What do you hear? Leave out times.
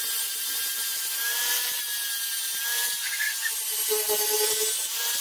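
Angle grinder with an abrasive disc running steadily against a steel knife blade, grinding off rust: a constant whine over a grinding hiss.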